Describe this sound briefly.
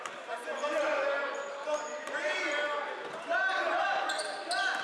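A basketball being dribbled on a hardwood court during live play, with players and coaches shouting and calling out throughout, in a large gymnasium.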